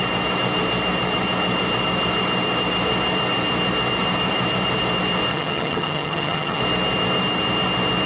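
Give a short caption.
Metal lathe running at speed with a steady high-pitched whine while a boring bar cuts a land inside the spinning bullet-mold cavity.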